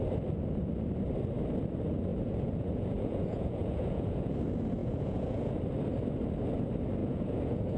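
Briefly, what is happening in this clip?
Airflow in flight buffeting the camera microphone: a loud, steady low rumble of wind noise.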